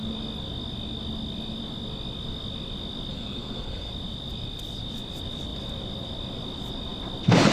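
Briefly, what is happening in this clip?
Crickets chirping in one steady, unbroken high trill, a night-time insect ambience.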